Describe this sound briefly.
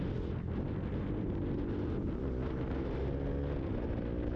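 KTM RC sportbike's single-cylinder engine running at highway speed, with wind rushing over the microphone.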